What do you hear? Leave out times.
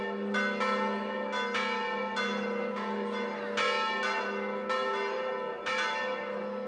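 Church bells pealing.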